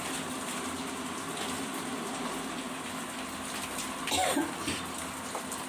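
Thick curry gravy simmering in a kadai while a spatula stirs it, a steady low sound with a faint hum. A person coughs once, sharply, about four seconds in.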